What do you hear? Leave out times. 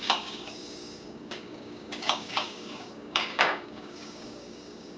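Kitchen knife cutting through onion and knocking on a cutting board.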